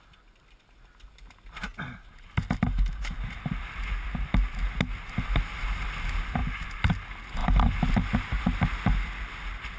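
Mountain bike ridden fast down a rough dirt downhill trail, heard from a helmet camera: a low rumble of wind and tyres with a quick, uneven run of knocks and rattles from the bike over bumps. Quiet at first, it builds up about two seconds in.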